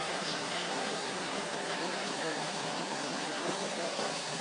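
Steady hiss of running creek water, with a couple of faint high chirps.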